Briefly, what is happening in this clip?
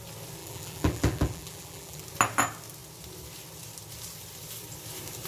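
Rice and just-added raw beaten egg sizzling steadily in a hot nonstick frying pan as they are stirred with a silicone spatula.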